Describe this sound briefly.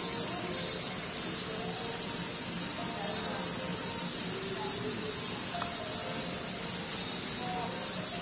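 Cicada chorus, a loud, steady, high-pitched drone without a break, with faint voices murmuring underneath.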